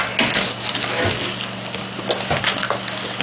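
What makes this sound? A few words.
knocks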